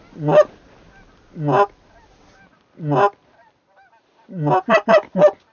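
Geese honking in flight: three single honks spaced a second or so apart, then a quick run of four honks near the end.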